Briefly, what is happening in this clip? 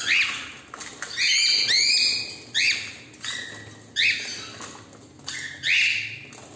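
Several cockatiels calling.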